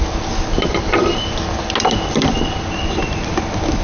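A few sharp knocks and clicks on a wooden boat, the loudest about two and a half seconds in, over a low rumble of wind and water, with faint high whistles in the middle.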